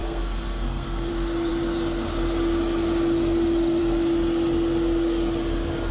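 Street sweeper truck running: a loud, steady rushing noise with a constant hum through it.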